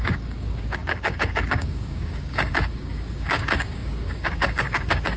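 A fine felting needle stabbing repeatedly into firmly felted wool, giving faint quick pokes in runs of about five a second, with short pauses between runs.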